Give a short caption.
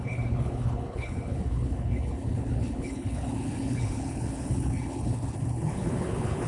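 Metra bilevel gallery passenger cars rolling past at speed, their wheels giving a steady heavy rumble on the rails with faint regular clicks.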